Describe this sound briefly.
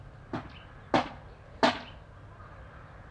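Knife chopping pineapple: four sharp chops at uneven spacing.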